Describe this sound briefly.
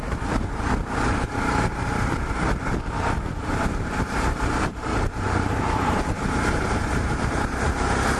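Motorcycle riding at road speed: the Yamaha XT 660Z Ténéré's single-cylinder engine running steadily under a rush of wind on the microphone, with an uneven flutter.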